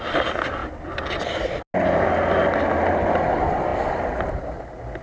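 Nissan Patrol 4x4's engine working as it churns through deep mud: quieter at first, then loud and close after an abrupt cut about one and a half seconds in.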